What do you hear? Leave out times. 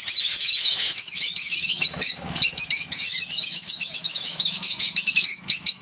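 A colony of lovebirds chattering and shrieking together in a dense, unbroken high-pitched chorus. Wings flutter and sharp knocks and rattles sound now and then as the birds are handled in a small wire cage.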